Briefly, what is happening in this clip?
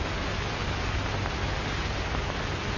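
Steady hiss and low hum of an old film's optical soundtrack.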